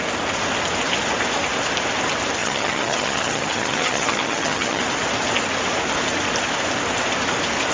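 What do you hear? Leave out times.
Steady rain: an even hiss dotted with fine drop ticks, unchanging throughout.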